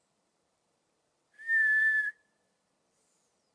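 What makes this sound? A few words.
whistling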